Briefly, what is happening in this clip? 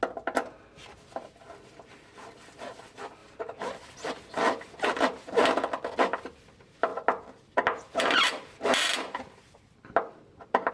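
Screwdriver being turned to tighten the screws of a metal earthing terminal block, clamping a bonding conductor: a run of short, irregular scraping and rasping strokes as the blade works in the screw slots and the gloved hand turns the handle, with brief pauses between bouts.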